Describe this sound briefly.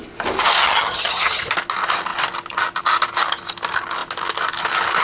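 Clear plastic accessory bags crinkling and crackling as hands work at their taped seal to open them.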